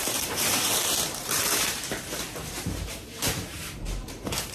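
Rustling of folded lawn suit fabric being handled and laid out on a table, with a few soft bumps of the cloth set down.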